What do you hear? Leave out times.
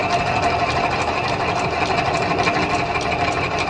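Metal lathe running while its cutter turns a white oak workpiece.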